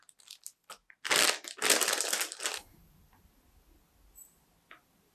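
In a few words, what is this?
plastic bag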